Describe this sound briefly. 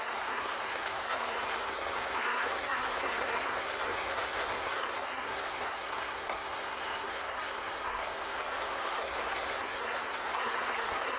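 Rain falling steadily on a Perspex shed roof: a dense, even patter on the plastic sheeting with single drops ticking through it.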